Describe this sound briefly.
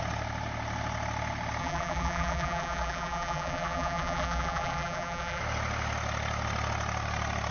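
Eicher 485 tractor's three-cylinder diesel engine running steadily under load as it drives a rotavator puddling a flooded paddy field.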